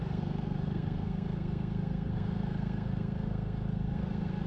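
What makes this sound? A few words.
vehicle engine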